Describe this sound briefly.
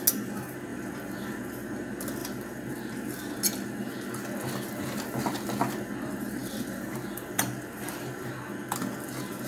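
Wire whisk stirring thick cake batter in a glass bowl, mixing in baking powder: a soft steady swishing with a few sharp clinks of the whisk against the glass.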